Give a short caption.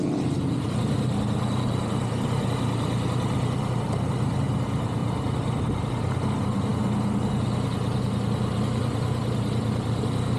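Vehicle engine running steadily while being ridden, holding an even speed with little change in pitch.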